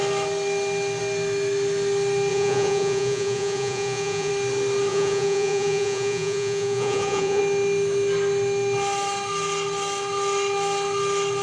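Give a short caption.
CNC router spindle running with a steady high-pitched whine while its fine engraving bit cuts lettering into a brass plate. The pitch holds steady throughout, with some of its higher tones fading out and coming back.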